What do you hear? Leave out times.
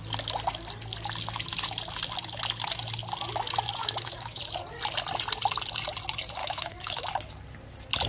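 A thin stream of water pouring onto a rose-ringed parakeet's wet feathers and splashing into a bucket of water, a steady pour and splatter with a few brief breaks. A low hum runs underneath.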